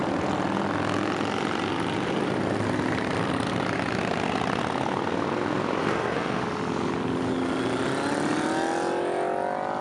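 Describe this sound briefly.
A procession of motorcycles, mostly Harley-Davidson V-twin cruisers, riding past one after another.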